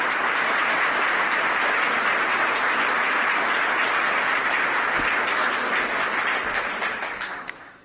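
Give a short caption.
Audience applauding.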